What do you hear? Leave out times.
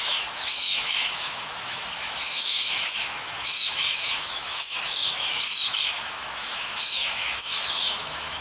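Parrots calling in the trees: many short, shrill calls in quick succession.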